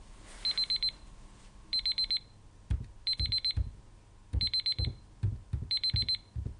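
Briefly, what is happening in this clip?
Smartphone alarm beeping.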